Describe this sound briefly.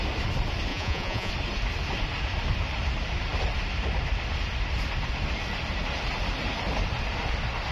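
Express passenger train running at speed, its wheels going over the rails, heard from the side of a coach.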